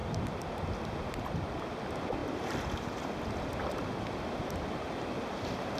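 Fast river water rushing and splashing steadily around the boat, with wind buffeting the microphone and a few faint splash ticks.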